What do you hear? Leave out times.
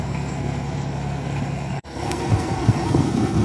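Kubota DC-105X combine harvester's diesel engine running steadily at constant speed, a low, even hum.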